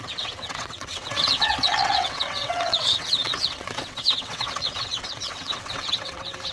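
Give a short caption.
A brood of newly hatched upgraded native chicken chicks peeping constantly in a brooder, a dense chorus of short, high peeps. A few lower, longer gliding calls stand out now and then.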